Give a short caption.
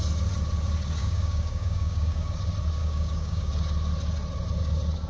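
A CSX diesel locomotive's engine passing close by as a heavy, steady low rumble.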